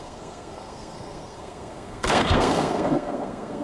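A single rifle shot about two seconds in, loud and sharp, its report echoing and dying away over about a second.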